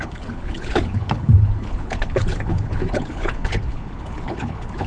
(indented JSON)
{
  "title": "Kungsholmen, Stockholm, Suecia - wooden platform",
  "date": "2016-08-11 19:01:00",
  "description": "Lloc tranquil enfront del mar.\nQuiet in front of the sea.\nLugar tranquilo, delante del mar.",
  "latitude": "59.33",
  "longitude": "18.04",
  "altitude": "6",
  "timezone": "Europe/Stockholm"
}